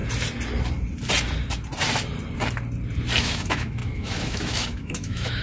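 Footsteps on concrete: irregular soft scuffs and clicks, about one or two a second, over a low steady hum.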